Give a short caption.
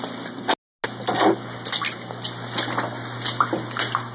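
Boots splashing through shallow floodwater covering the floor, in irregular steps, over a steady low hum.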